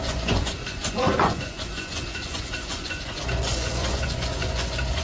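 Quick scratching strokes of a small hand tool on a lacquered wooden charpai leg, with two louder knocks near the start and about one and a half seconds in. A steady low machine hum drops out just after the start and comes back a little past halfway.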